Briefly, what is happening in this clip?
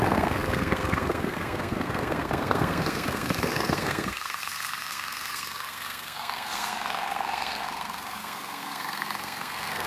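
Cadence Ventilar Eros Supreme table fan running at medium speed, the rush of its blades and air swelling and fading several times.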